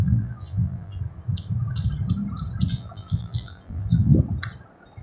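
Close-miked eating sounds of chicken biryani being eaten by hand: chewing with many quick wet clicks and lip smacks.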